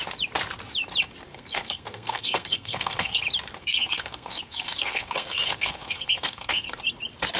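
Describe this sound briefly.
A small group of 20-day-old chicks peeping: many short, high chirps that fall in pitch, coming in quick runs, with scattered light taps.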